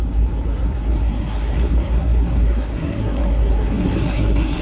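Steady low rumble of a car heard from inside the cabin as it is driven slowly into a parking spot.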